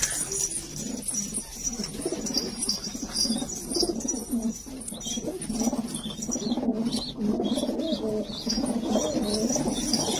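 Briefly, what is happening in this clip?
A flock of domestic pigeons cooing together, a continuous overlapping murmur of low coos, with a few brief bursts of wing flapping as birds fly up.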